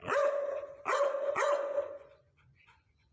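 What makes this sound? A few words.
dog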